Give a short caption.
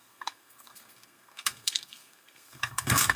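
Small screwdriver and fingers working at a diecast model car: scattered sharp clicks and taps of the metal tip and small parts against the body.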